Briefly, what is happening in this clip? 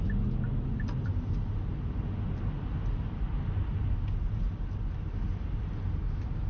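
Steady low rumble of a car on the move, heard from inside its cabin: tyre and engine noise.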